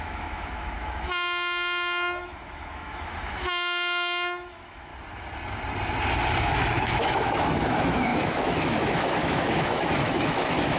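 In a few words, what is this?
train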